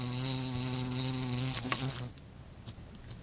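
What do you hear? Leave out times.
An agitated fly buzzing loudly and steadily in long drones.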